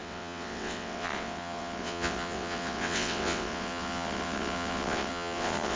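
Steady mechanical hum of a running household appliance, with a few light knocks and taps scattered through it.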